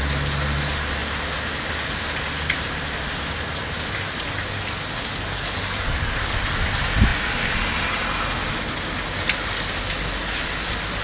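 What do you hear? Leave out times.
Heavy rain falling steadily on a street, garden and paving, with scattered close drop taps.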